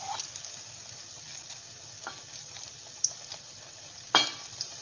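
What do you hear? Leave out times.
Hands squeezing and flattening a wet puffed-rice pakora batter, soft squishes and small clicks.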